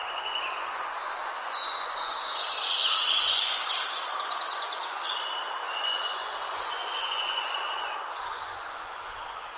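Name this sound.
songbirds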